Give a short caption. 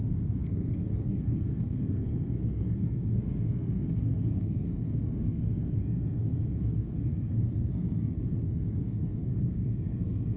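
Steady low rumble of engine and airflow noise heard inside the cabin of a Turkish Airlines Airbus airliner in flight after take-off.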